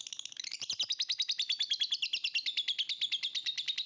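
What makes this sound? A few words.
lovebird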